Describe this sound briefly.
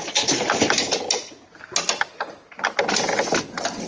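Ratchet strap being cranked tight, its ratchet clicking and rattling in several bursts.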